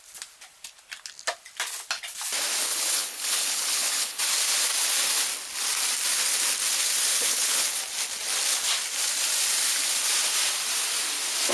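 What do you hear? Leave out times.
A few light clicks and rustles as a clear plastic parts box is handled.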